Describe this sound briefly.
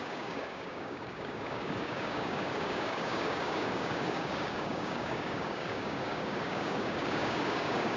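Ocean waves and surf.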